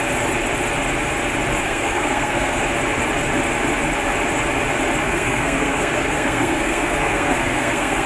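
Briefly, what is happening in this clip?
Cremation furnace running with the fire burning in its chamber: a steady, even rushing noise that does not change.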